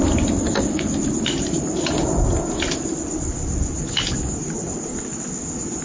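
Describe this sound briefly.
Steady high-pitched insect buzz.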